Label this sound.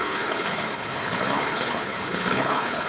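outboard motor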